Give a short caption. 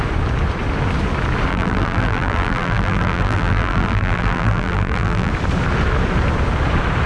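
Wind noise on a GoPro's microphone while a mountain bike is ridden: a steady, dense rumble, heaviest in the low end.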